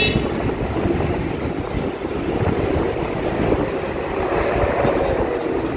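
Wind buffeting the microphone over street traffic, with a city bus passing and its engine drone rising and falling about two-thirds of the way through.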